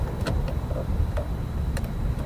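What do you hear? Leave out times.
Light, scattered clicks and taps of a small plastic part being worked by hand into the motorcycle's side panel.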